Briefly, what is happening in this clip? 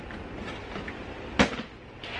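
Plastic storage tote knocking and scraping as it is pulled off another bin and lifted.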